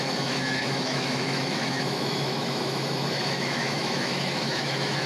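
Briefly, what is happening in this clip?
Small Black & Decker handheld rotary grinder with a coarse sanding drum (about 60 grit) running steadily at low speed, sanding down the high spots on a rubber pistol grip. Not very loud.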